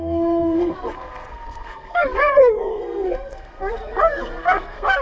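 Siberian husky howling: a long, steady howl that ends about a second in, then a gliding call, then several short rising-and-falling yips and woo calls.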